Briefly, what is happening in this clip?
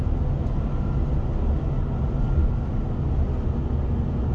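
Scania bus engine running hard under load, heard from inside the passenger cabin as a deep, steady drone.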